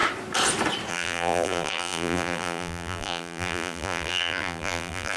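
Scattered clicks and knocks of a mountain bike frame and its quick-release skewers being handled, with the sharpest knocks right at the start and just before the end.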